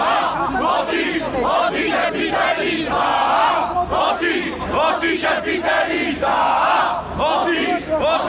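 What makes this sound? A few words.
crowd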